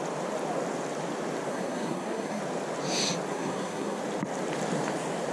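Steady rush of river water flowing over rocks, with a brief hiss about three seconds in and a single sharp click about four and a half seconds in.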